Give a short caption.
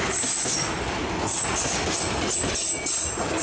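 A long freight train of boxcars rolling past close by: steel wheels clattering over the rail joints, with short high wheel squeals now and then.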